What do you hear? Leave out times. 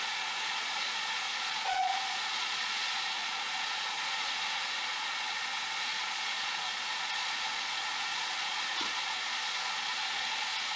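Steam locomotive letting off steam in a steady, loud hiss.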